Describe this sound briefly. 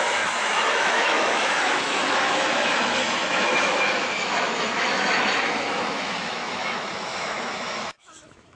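Airbus A320-family airliners' jet engines on the runway. First a moderate, uneven engine noise as one jet rolls along.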